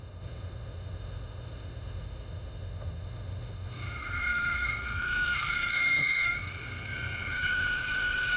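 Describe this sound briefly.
G. Boley watchmaker's milling machine running, its belt-driven motor giving a steady low hum.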